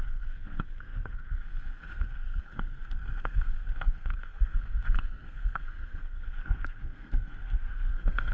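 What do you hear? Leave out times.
Mountain bike ridden fast down a rough enduro trail: wind buffeting the microphone, with frequent clattering knocks and rattles from the bike over bumps. A steady high-pitched buzz runs underneath.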